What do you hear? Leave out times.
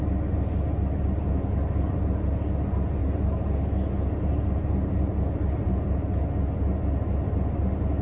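Nova Bus LFS Artic articulated diesel bus, heard from inside the passenger cabin: a steady low engine drone with road noise, unchanging throughout.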